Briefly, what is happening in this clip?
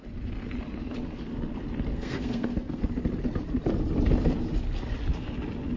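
Santa Cruz Hightower 29er mountain bike ridden over a dirt forest trail: a continuous rumble of tyres on dirt and rattling of the bike, with a few sharp knocks over rough ground.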